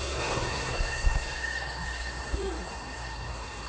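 Electric motor and large propeller of an RC flying wing running at high throttle during and just after a hand launch: a steady whine that grows slightly fainter as the plane climbs away. Wind rumbles on the microphone underneath.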